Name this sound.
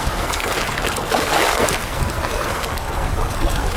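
water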